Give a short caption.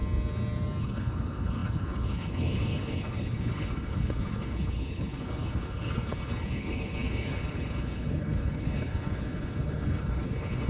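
Electric hair clippers running with a steady buzz, with a few small clicks here and there.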